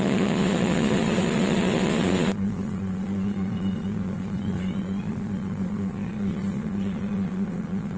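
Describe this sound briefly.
Standing diesel-hauled passenger train idling: a steady low engine hum.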